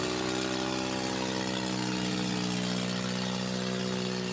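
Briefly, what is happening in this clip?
Mahindra 575 DI tractors' four-cylinder diesel engines running hard at full throttle, chained together and pulling against each other.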